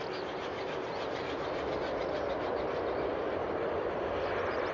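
Jet engines of an Airbus A330-200 rolling out on the runway after landing: a steady, even rumble that grows slightly louder about two seconds in. A faint steady tone fades out within the first second.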